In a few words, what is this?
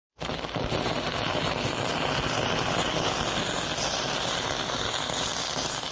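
fireworks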